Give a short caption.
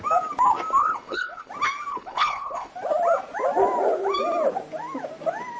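Two-week-old German Shepherd puppies whimpering and squealing while they nurse: many short, high, rising-and-falling calls overlapping almost without pause.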